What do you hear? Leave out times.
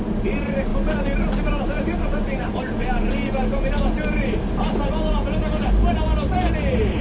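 Public bus running along the road, heard from the front seat: a steady engine and road rumble.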